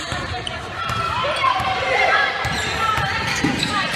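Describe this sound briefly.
Basketball game sounds in a large echoing gym: players' and onlookers' voices calling out, with a basketball bouncing on the hardwood court.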